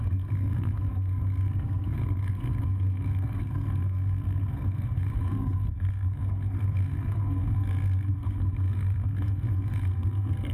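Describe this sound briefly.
Steady low droning rumble from a seat-post-mounted action camera on a moving bicycle: road vibration and strong wind on the microphone.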